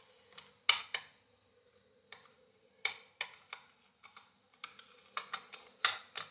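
Steel spoon clinking and scraping against a ceramic bowl while stirring a dry spice mix: irregular sharp clinks, several in quick succession near the end.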